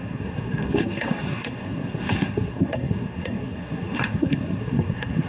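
Irregular sharp clicks and light knocks, about a dozen, over a low rumbling wash: the plastic fishing kayak and the gear on it knocking as it rocks on choppy water.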